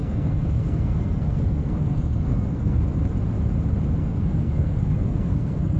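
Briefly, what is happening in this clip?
Cabin noise of a Boeing 747-400 in its initial climb after takeoff: jet engines and rushing air heard through the cabin as a steady, loud low rumble.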